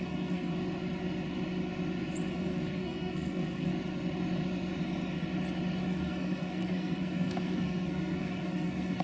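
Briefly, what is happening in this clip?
A steady low engine hum, like a motor idling, holding two low tones without change. A few faint, short high chirps are scattered through it.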